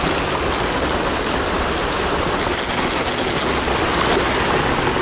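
Fast river current rushing steadily, with a thin high tone coming and going above it.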